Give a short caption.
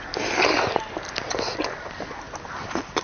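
Close-up wet eating sounds: chewing and lip smacking on a handful of rice and nettle curry eaten by hand.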